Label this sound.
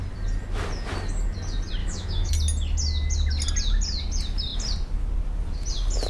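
bird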